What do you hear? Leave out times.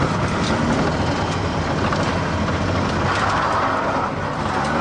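Mk1 Ford Escort RS2000's four-cylinder engine heard from inside the cabin while driving, with road noise.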